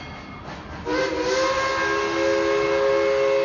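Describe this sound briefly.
Narrow-gauge steam train pulling out, rolling with a steady clicking rhythm.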